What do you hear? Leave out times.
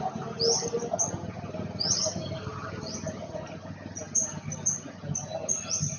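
A small bird chirping over and over in quick, high, short notes.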